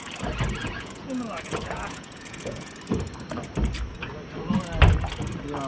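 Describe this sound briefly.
Spinning fishing reel working as an angler fights a hooked fish, the reel's winding and drag running in irregular spells, mixed with knocks and bumps around the boat and indistinct voices.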